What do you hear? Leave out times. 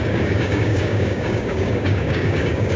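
A train running steadily on the rails, played back from a train-sounds vinyl record on a turntable.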